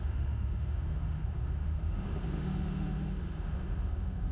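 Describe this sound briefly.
First-generation Ford Mustang coupe rolling past at low speed.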